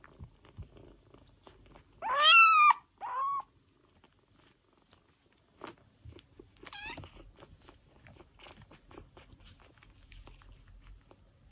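Nursing kittens mewing: a loud high mew that rises and falls a little over one and a half seconds in, a short second mew right after, and a fainter one about six and a half seconds in. Soft clicking and smacking of suckling runs between the mews.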